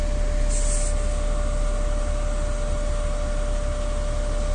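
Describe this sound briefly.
Inside a NefAZ bus under way.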